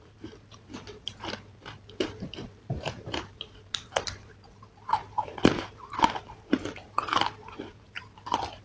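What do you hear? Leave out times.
Close-up biting and chewing of crunchy, brittle food: irregular sharp crunches and cracks in quick succession.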